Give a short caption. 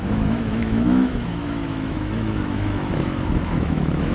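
Dirt bike engine revving up and down as it is ridden along a narrow dirt trail.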